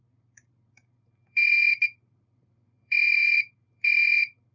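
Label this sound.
multimeter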